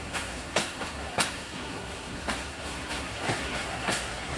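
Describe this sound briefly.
A moving train heard from on board: a steady low rumble with frequent irregular clicks and knocks of the wheels running over the rails.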